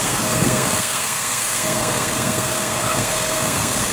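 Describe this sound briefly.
Concrete mixer truck running while it discharges concrete down its chute.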